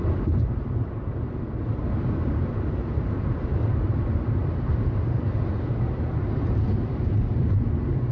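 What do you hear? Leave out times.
A car driving at freeway speed: a steady low rumble of tyres on the road and engine.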